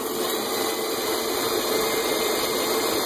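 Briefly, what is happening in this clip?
Wood lathe spinning a natural-edge bowl while a cordless drill drives a firm sanding pad against the outside of the bowl: a steady mechanical whir with a hum and a sanding hiss.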